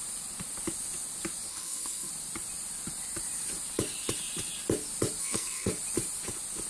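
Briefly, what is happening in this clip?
A steady, high-pitched drone of insects.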